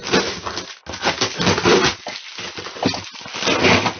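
Clear plastic packing tape crackling and tearing as it is cut with a box cutter and pulled off a cardboard box, with the cardboard being handled, in irregular bursts.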